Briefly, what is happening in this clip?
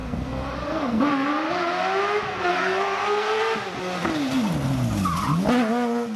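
Modified Fiat 500 race car driven hard, its engine revving high and rising and falling again and again as it shifts and brakes through the turns.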